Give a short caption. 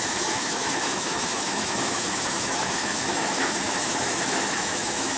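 Tractor-driven multi-crop thresher running: a loud, steady rushing hiss, strongest in the high range.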